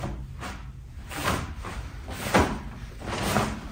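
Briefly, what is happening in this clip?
Barefoot taekwondo form movements.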